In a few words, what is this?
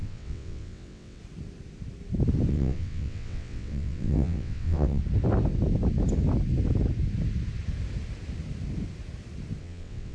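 wind, golf club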